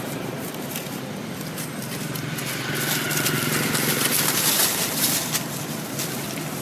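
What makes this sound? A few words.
ambience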